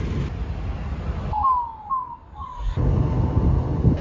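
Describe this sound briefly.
Road traffic: motorcycles and other vehicles passing on a town road, a steady rumble of engines and tyres.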